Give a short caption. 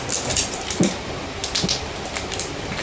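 Eating of a sour candy snack: many small irregular clicks and crinkles of chewing and of the snack packet.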